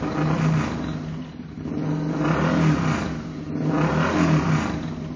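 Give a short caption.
Suzuki SFV650 Gladius 645 cc V-twin, just started, idling through a decat pipe and Leo Vince GP Pro slip-on exhaust.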